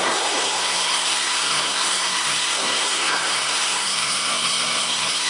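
Fimaksan multi-blade circular saw ripping a log: a stack of circular blades cutting through the wood with a steady, dense, high-pitched sawing noise.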